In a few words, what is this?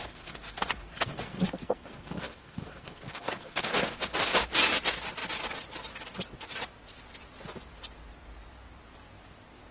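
Lego bricks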